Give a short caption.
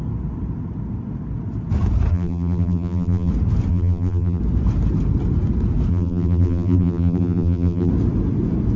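Cabin noise of a Boeing 737-800 landing: a steady low rumble of engines and airflow on short final.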